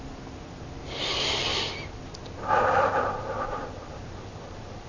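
A man breathing slowly and softly while holding a standing side-bend stretch: one airy, hissing breath about a second in, then a lower breath about three seconds in, with a faint click between them.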